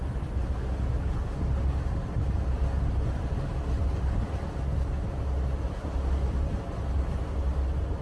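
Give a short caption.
The Sea Ray Sundancer's twin MerCruiser 7.4-litre V8 inboard engines running steadily under way, a low rumble, with wind buffeting the microphone and water washing along the hull.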